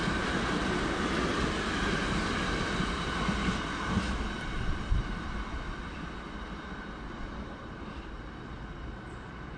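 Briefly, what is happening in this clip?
A class 186 electric locomotive and its freight train of tank wagons pass at speed. The wheels rush over the rails under a steady high whine, with a few clacks from the wagons. The sound fades slowly as the train draws away.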